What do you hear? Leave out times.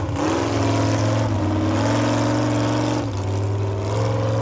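Lifted pickup truck's engine revving hard and repeatedly while driving through mud.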